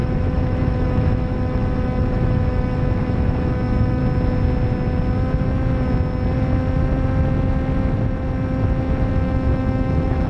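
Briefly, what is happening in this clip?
Electric motor and 10x6 folding propeller of an FX-61 Phantom flying wing, heard from the onboard camera: a steady whine at cruise throttle.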